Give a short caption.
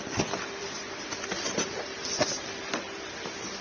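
Packing materials in a cardboard box being handled: plastic wrap rustling and styrofoam and cardboard knocking in scattered soft taps and clicks, with a few brief louder rustles.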